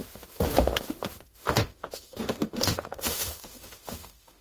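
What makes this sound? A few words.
plastic bottles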